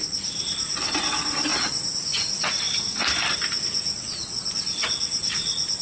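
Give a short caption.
Steady high-pitched insect chorus.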